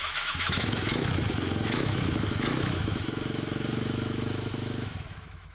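Kawasaki KLX110 pit bike's big-bore single-cylinder four-stroke engine, through an FMF 4.1 exhaust, running loud and being revved unevenly, then held at a steady higher speed before the revs drop away about four and a half seconds in. It is being run after a new intake gasket, and the owner thinks it still has a little bit of an intake air leak.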